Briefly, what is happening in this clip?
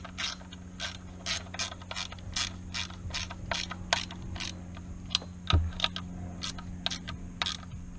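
Hand ratchet wrench clicking in quick runs as nuts and bolts are tightened, with a few louder knocks of the tool against metal.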